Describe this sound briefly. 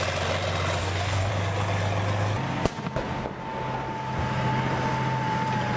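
Tank engine running steadily with a low hum.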